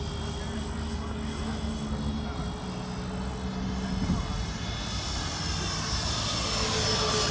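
Twin 80 mm electric ducted fans of a Freewing F-14 Tomcat RC jet whining in flight. The whine grows louder in the second half and its pitch falls toward the end as the jet passes.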